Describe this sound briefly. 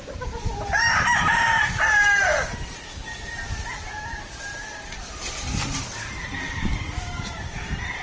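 Gamecocks crowing.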